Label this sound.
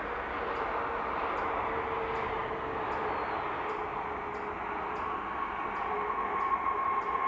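jet engine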